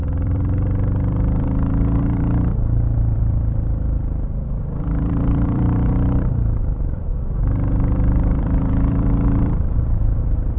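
Royal Enfield Classic 350's single-cylinder engine and exhaust under acceleration, heard from the rider's seat, fitted with a DNA Stage 2 performance air filter that gives it a slightly bassier tone. The engine note climbs in pitch three times, breaking off between each pull.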